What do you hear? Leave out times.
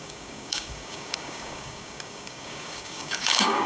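Sharp mechanical clicks from a Brocock Concept XR pre-charged air rifle.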